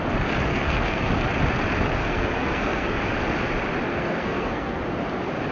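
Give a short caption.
Steady rush of ocean surf breaking on a beach, with wind.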